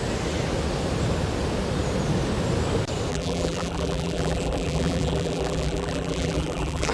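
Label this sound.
wind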